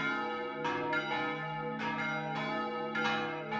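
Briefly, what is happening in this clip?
Swinging church bells tuned to D♯4, G♯4 and F5 ringing together in a test ringing, heard close up inside the bell tower with the louvres shut.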